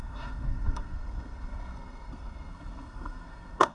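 Plastic trim molding being pried off beside a car's quarter glass. A faint click comes about a second in, and near the end a loud, sharp snap as a retaining clip pops loose. Low wind rumble on the microphone runs throughout.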